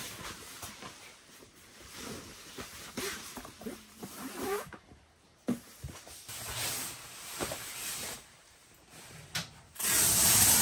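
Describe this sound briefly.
Rustling and scraping as interlocking foam floor tiles and a crinkly heat-resistant floor mat are laid out over plastic sheeting, with light knocks throughout.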